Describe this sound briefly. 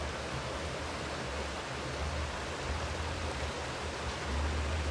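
A mountain stream rushing steadily over rocks.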